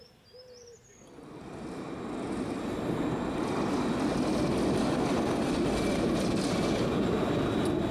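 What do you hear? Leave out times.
A tram approaching on its rails.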